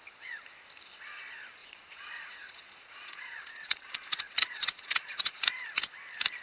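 Ratchet strap being tightened to hold a log on a sled: a quick series of sharp metallic clicks, about four a second, starting about three and a half seconds in. Faint birdsong runs underneath.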